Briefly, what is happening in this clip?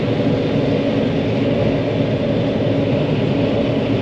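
John Deere 9500 combine running, heard from inside its cab: a steady, even diesel engine and machinery drone.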